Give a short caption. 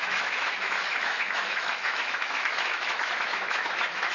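Audience applauding.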